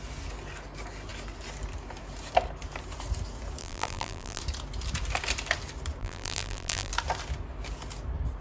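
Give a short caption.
Paper pages of a handmade junk journal being turned and handled: irregular rustling and crinkling of kraft and tissue-paper pages.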